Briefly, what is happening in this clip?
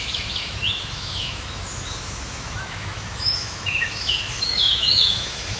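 Scattered short, high bird chirps and calls over a faint, steady low rumble of outdoor background noise.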